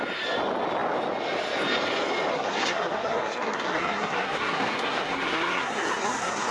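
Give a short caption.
Jet airliner flying low overhead.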